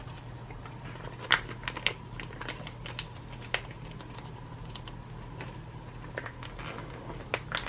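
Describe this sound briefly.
Foil retort pouch crinkling and crackling in the hands as it is squeezed out, in scattered sharp crinkles with a few louder ones.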